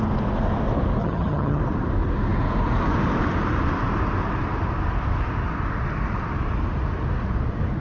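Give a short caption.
Outdoor street ambience with a steady low rumble and a car passing.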